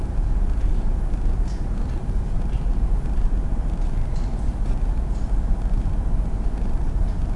river Traun railway bridge, Linz - under bridge ambience
00:23 river Traun railway bridge, Linz